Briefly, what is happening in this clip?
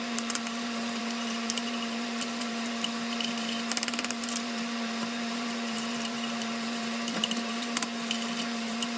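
Steady, unchanging motor hum, with a few sharp clicks and a couple of short hisses from a trigger spray bottle being sprayed.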